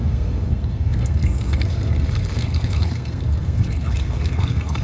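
Red wine poured from a glass bottle into two stemmed wine glasses in turn, starting about a second in.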